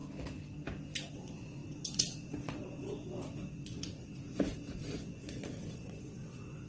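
Pizza cutter wheel rolling through set semolina halwa in a metal tray: faint scraping with a few sharp clicks, the loudest about two seconds in.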